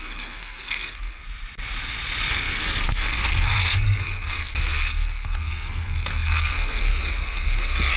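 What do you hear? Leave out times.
Snowboards sliding and scraping over packed snow, a shifting hiss, with a low rumble of wind on the microphone of a camera moving along with the riders.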